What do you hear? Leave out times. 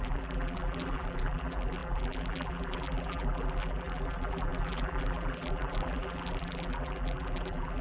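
Steady rain falling, with sharp drop ticks here and there, over a low drone of steady held tones.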